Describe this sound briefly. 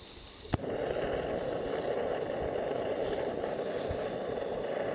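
Coriander seeds poured from a glass tube rattle and tick into a metal pot.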